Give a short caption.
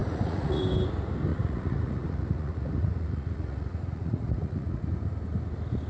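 Riding on a two-wheeler: steady engine and road rumble with wind buffeting the microphone.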